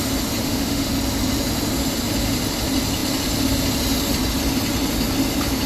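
Steady drone of rooftop air-conditioning equipment running, a continuous low mechanical hum with a fine hiss over it.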